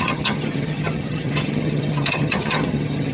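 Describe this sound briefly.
Irregular metallic clicks and clinks of a socket wrench being worked on a nut of a truck's leaf spring, over a steady low background hum.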